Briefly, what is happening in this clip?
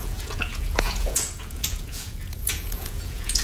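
Close-miked wet mouth sounds from eating a chocolate lollipop with whipped cream: licking, sucking and lip smacks, with scattered small clicks, over a steady low hum.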